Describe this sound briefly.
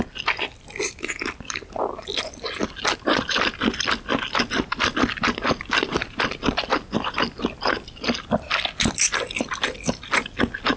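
Close-miked mouth sounds of a person chewing soft, spicy Korean fish cake (eomuk).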